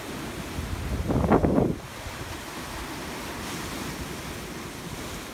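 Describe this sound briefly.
Ocean surf washing over shoreline rocks.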